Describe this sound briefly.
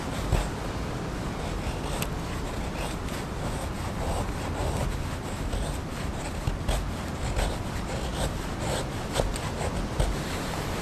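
Knife blade shaving thin curls down a wooden stick to make a feather stick: a series of short scraping strokes.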